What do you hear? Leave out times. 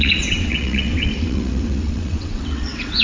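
Nightingale singing.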